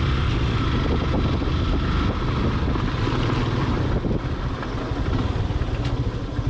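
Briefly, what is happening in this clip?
Single motorcycle engine running at low road speed over rough gravel, with wind and road noise.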